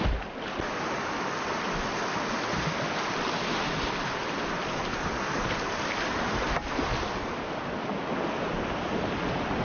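Rushing whitewater of a shallow river rapid heard from a kayak running it, a loud, steady roar of water with low rumbling on the microphone.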